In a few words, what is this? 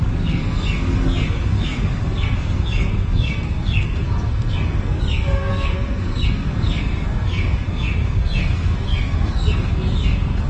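cat eating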